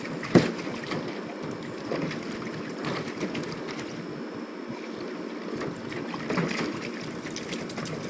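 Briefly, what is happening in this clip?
Springer spaniel puppy's paws tapping and scrabbling on a hard plastic kiddie pool and a wooden deck.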